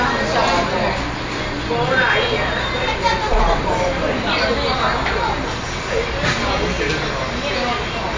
Beitou, Taipei - In the restaurant
In the restaurant, Sony PCM D50 + Soundman OKM II